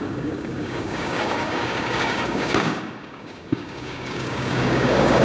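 Diwali firecracker going off on the ground. There is a sharp bang a little over two and a half seconds in and a smaller pop about a second later. Then a rushing noise builds and grows louder as it sprays sparks.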